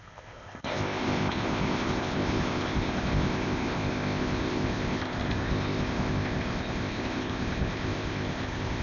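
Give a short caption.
River water rushing through rapids below a dam spillway.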